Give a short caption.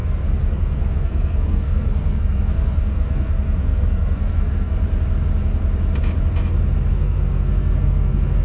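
Tadano crane's diesel engine running steadily, heard from inside the operator's cab.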